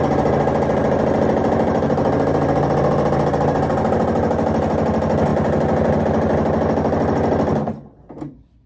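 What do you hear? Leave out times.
Domestic sewing machine stitching at a steady high speed during free-motion quilting.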